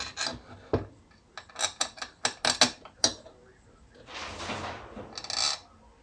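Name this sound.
chainsaw crankcase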